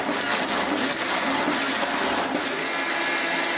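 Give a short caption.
Electric mixer grinder with a stainless steel jar running, blending bananas with sugar and milk.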